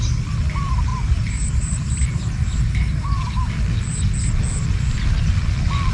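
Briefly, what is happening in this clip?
Small animal calls repeating at an even pace over a low wind rumble on the microphone.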